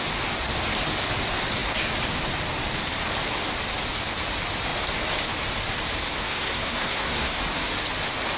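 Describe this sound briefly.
Heavy rain falling steadily on tree leaves and the ground: a dense, even hiss flecked with the fine ticks of single drops.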